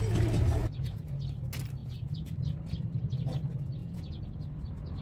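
Small birds chirping faintly over a steady low hum; a louder, noisier passage in the first second stops abruptly, and there is a single click a little later.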